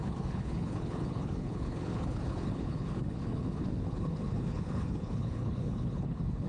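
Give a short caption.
Ducati DesertX's 937 cc V-twin engine running at a steady cruise on a gravel road.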